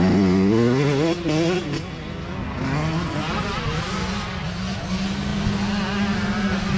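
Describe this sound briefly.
Youth dirt bike engines revving on a hill climb, the pitch rising and falling over and over with throttle and gear changes.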